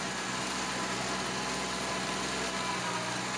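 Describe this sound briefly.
Kubota B2140 compact tractor's diesel engine running steadily while driving a rotary tiller through a flooded rice paddy.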